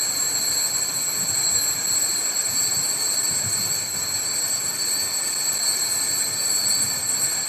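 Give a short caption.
Altar bells rung continuously at the elevation of the host after the consecration at Mass: a steady jangling wash with several high ringing tones.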